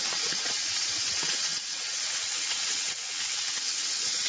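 Slices of meat sizzling in a frying pan on a propane burner: a steady frying hiss.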